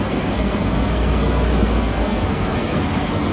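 Steady background hiss with a low rumble underneath, a little stronger in the middle; no speech.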